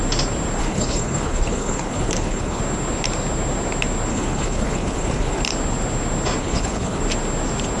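Kitten eating dry kibble from a bowl: irregular sharp little clicks and crunches, about one a second, over a steady hiss.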